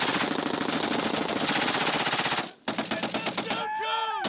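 Belt-fed medium machine gun firing from its bipod in long automatic bursts: one sustained burst, a short break about two and a half seconds in, then a second burst.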